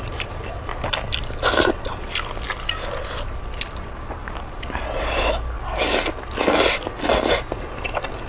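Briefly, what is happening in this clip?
A person slurping up mouthfuls of saucy buldak-style spicy instant noodles and chewing them, in repeated wet slurps with chewing between.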